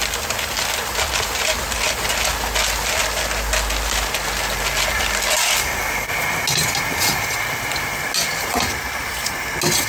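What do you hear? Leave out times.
A slotted metal spoon knocking and scraping against a cooking pot as raw chicken and vegetable chunks are stirred.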